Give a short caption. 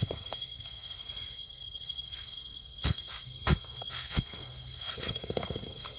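Steady high-pitched drone of forest insects, with scattered sharp crackles and snaps of dry leaf litter and twigs being stepped on or handled.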